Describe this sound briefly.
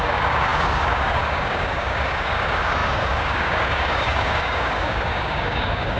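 Airbus A380 airliner's four jet engines running on the runway: a steady rumble with a thin high whine over it.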